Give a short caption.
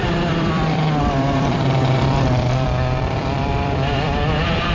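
Direct-drive dirt kart engine heard from on board, running hard through most of a lap. The revs climb on the straights and fall away into the corners several times.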